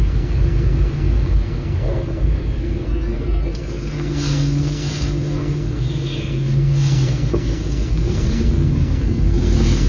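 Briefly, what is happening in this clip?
Low, steady rumble of a car's engine and road noise heard from inside the cabin while creeping along in slow city traffic.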